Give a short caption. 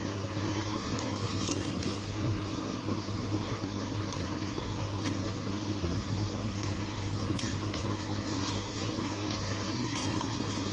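Someone chewing a fried samosa, giving scattered small crisp clicks and crunches over a steady low hum and hiss.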